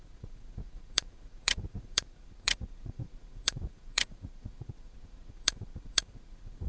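Computer mouse button clicking: about nine sharp clicks, mostly in pairs about half a second apart, over a steady hiss with faint low thumps.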